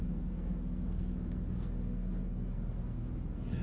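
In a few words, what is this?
hammer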